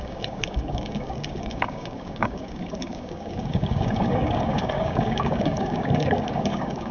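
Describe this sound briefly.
Scuba diver's regulator breathing heard underwater through a GoPro housing.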